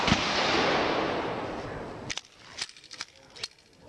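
Gunfire on an outdoor shooting range: a loud shot at the start with a long fading echo, then four short sharp cracks about half a second apart near the middle.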